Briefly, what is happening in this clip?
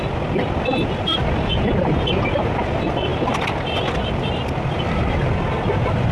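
Room background noise: a steady low rumble with faint scattered taps and clicks.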